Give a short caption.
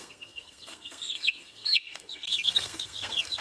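Young chicks peeping: many short, high cheeps.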